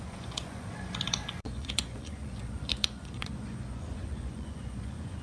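Kitten crunching dry kibble: short sharp crunches in small clusters with pauses between, over a steady low background hum.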